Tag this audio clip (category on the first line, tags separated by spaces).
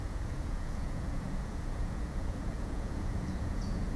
Soundscapes > Nature
phenological-recording natural-soundscape nature raspberry-pi soundscape